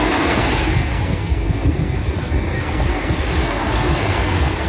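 Small waves breaking and washing up onto a sandy shore, with wind rumbling on the microphone.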